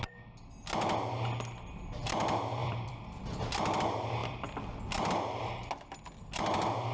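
Thompson submachine gun firing full-auto in .45 ACP: five short bursts about a second and a half apart, each ringing on in the reverberant indoor range booth.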